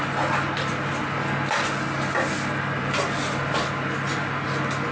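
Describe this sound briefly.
A spoon clinking and scraping against a metal roasting pan as vegetables are stirred in it: a few sharp clinks.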